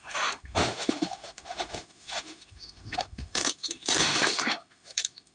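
Kale (sukuma wiki) leaves being snapped off the stalks by hand, with leafy rustling: a few short snaps and crackles at irregular moments.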